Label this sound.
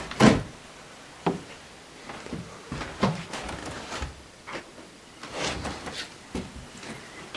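footsteps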